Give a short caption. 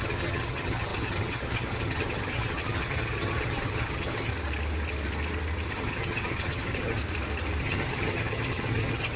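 Drag race car engines running loudly at the starting line, a steady heavy rumble.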